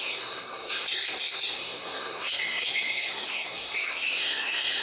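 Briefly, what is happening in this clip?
Insects keep up a steady high-pitched trill while songbirds sing over it.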